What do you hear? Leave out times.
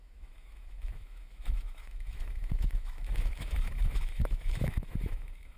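Footsteps and brushing through leafy forest undergrowth, with clothing and gear rubbing on the body-worn camera's microphone, loud in two stretches.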